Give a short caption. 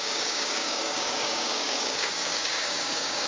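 Surface grinder running, its wheel grinding a long straight edge on a light one-tenth finish pass as the table is moved back and forth: a steady hiss.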